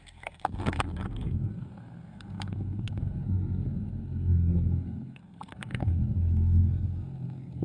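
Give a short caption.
Water sloshing and splashing against a camera housing held at the sea surface, in irregular rushes.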